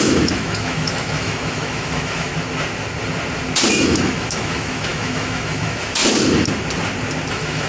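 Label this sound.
pistol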